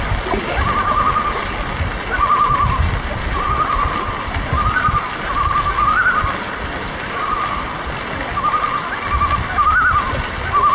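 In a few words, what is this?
bird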